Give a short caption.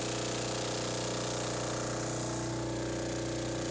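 A Briggs & Stratton 5.75 hp lawn-mower engine, converted to drive an outboard's lower unit, running steadily at speed as it pushes a small boat.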